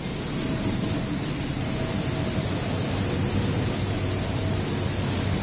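Centrifugal metal-dust extractor fan running steadily, air rushing through its galvanized sheet-metal ducting, with a low steady hum under the rush.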